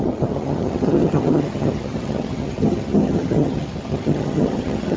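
Thunder rumbling and rolling in uneven swells, loudest near the start and again about a second and a half and three seconds in.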